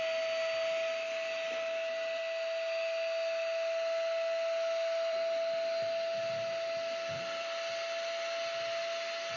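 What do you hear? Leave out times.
Ash vacuum cleaner running steadily with a high, even whine over rushing air as its hose sucks up ash.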